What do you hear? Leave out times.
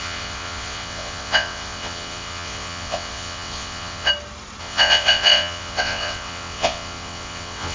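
Spice-marinated chicken wings sizzling as they are laid piece by piece into a hot nonstick frying pan: a steady hiss, broken by sharp clicks of metal tongs against the pan.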